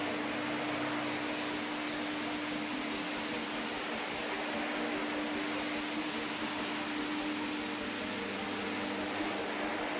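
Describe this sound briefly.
A rug-cleaning machine running steadily: a loud, even rushing noise with a constant hum.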